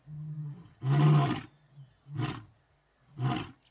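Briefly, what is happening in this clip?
Male lion roaring.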